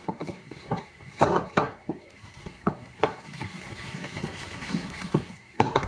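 Wire balloon whisk beating egg yolks, sugar and corn flour in a ceramic bowl, its wires clinking and tapping against the bowl's sides in quick, irregular strokes.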